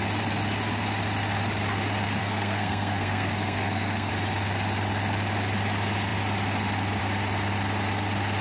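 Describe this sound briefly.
Doppstadt DW 3060 slow-speed shredder running steadily on its diesel engine while shredding brush, together with the material handler's engine: one constant low drone with no breaks.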